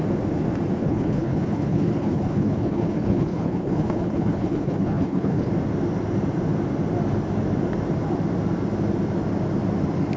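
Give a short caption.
Steady drone of a Boeing 777-200ER heard from inside the passenger cabin while the airliner taxis before take-off.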